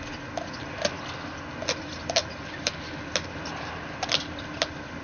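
A German Shepherd gnawing on a Chewber chew toy: irregular sharp clicks and crunches of teeth biting into it, roughly two a second.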